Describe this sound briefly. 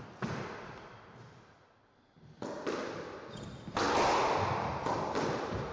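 Squash rally.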